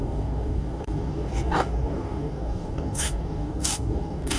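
Four short, sharp scraping sounds, roughly a second apart, over a steady low background rumble.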